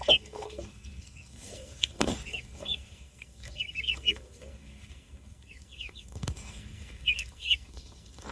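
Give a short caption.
Ducklings peeping: many short, high chirps in small clusters.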